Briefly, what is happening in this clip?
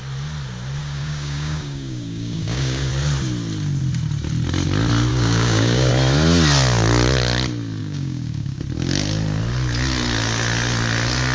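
Kawasaki KLX 140L pit bike's single-cylinder four-stroke engine, heard from on the bike while it is ridden hard around a dirt track. The revs climb and fall again and again through the gears.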